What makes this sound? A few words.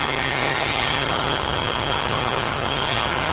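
traffic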